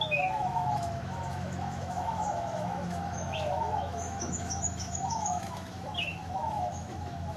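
Several zebra doves cooing, their rolling, staccato trilled coos overlapping without a break. Short high chirps cut in a few times.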